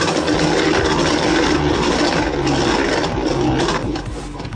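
Beyblade Burst Neptune Armed Zephyr top spinning on its hole-flat tip across a plastic stadium floor, a steady whirring rattle that grows quieter near the end.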